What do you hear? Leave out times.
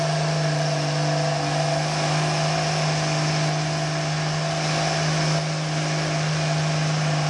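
Dodge Ram pickup's Cummins turbodiesel held at steady high revs under full load, dragging a weight-transfer pulling sled down the track. The engine note stays steady and does not change pitch.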